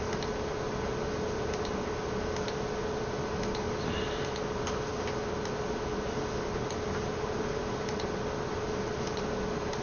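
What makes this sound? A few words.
mouse clicks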